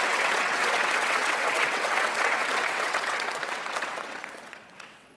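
Large audience applauding steadily, the applause fading away over the last two seconds.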